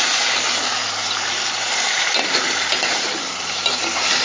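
Fish pieces and green chilli paste sizzling in a metal pot on a gas stove while a metal spoon stirs them, clinking and scraping against the pot a few times.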